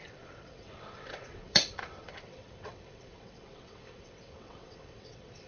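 Small plastic deli cup being handled in the hands: one sharp plastic click about one and a half seconds in, with a few faint ticks around it, over quiet room tone.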